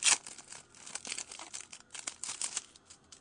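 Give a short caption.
Foil wrapper of a Donruss Elite baseball card pack crinkling and crackling as it is handled and pulled away from the cards.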